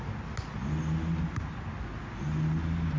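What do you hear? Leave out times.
A volleyball being struck during a rally.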